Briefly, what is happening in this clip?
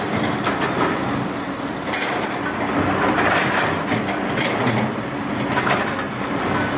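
Hyundai 220 crawler excavator's diesel engine running steadily under load while its steel bucket scrapes and knocks against a rock face, with irregular clattering of loose rock throughout.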